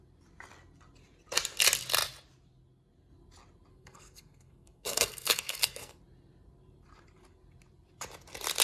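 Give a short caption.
Crisp mini ice cream cones being crunched and crushed in a meat grinder.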